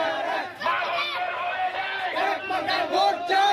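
A crowd of men chanting election campaign slogans together, many loud voices overlapping continuously.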